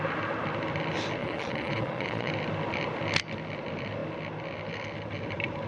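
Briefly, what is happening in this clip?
Road traffic heard from a moving bicycle.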